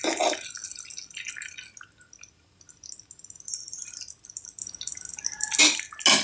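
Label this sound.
curry pan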